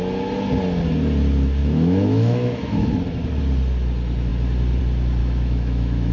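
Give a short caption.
Nissan 350Z's 3.5-litre V6 running through an Invidia Gemini cat-back exhaust with Berk catalytic converters, idling steadily just after being started.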